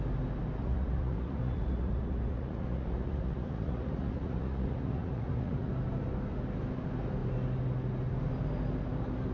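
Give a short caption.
Railway station ambience: a steady low mechanical hum with a few held low tones over a constant wash of noise.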